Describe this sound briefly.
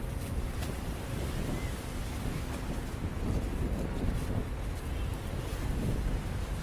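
Wind buffeting the microphone over river water slapping against a pier, with a passenger ferry's engines running as it pulls away.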